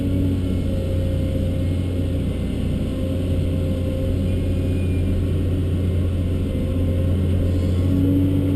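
Caterpillar 324D long-reach excavator's C7 six-cylinder diesel heard from inside the cab, running steadily under working load as the boom and stick dig, with a deep, even drone. A higher hum rises and fades over it and grows stronger near the end as the upper structure swings.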